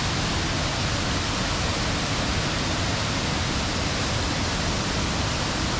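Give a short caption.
Waterfall in heavy spate after rain, a loud steady rush of falling water.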